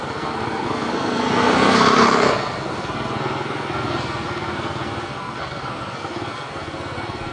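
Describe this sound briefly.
Motorbike engine running steadily underneath.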